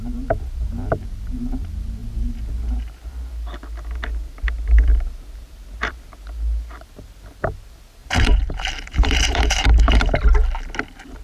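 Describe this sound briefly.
Muffled underwater noise picked up through an action camera's waterproof housing: a low rumbling water rush with scattered sharp clicks and knocks.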